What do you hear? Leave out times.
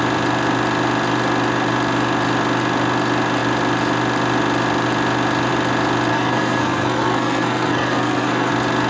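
A loud, steady machine hum with a buzzing edge that never changes.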